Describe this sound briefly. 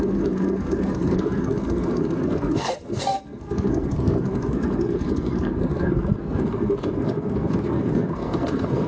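Steam traction engine running steadily on the move: a dense, rapid mechanical ticking over a steady hum.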